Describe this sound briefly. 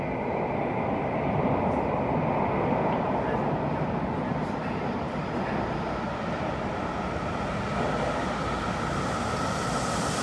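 Yokohama Municipal Subway 10000 series linear-motor train pulling into an underground station and braking to a stop: steady running rumble with a whine held at one pitch.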